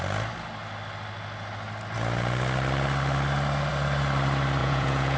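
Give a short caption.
Mahindra 575 DI tractor's four-cylinder diesel engine running as it pulls a heavily loaded sugarcane trolley.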